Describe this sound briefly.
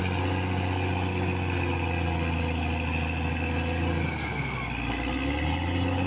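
Caterpillar D6R XL bulldozer's diesel engine running hard as the machine clears ground.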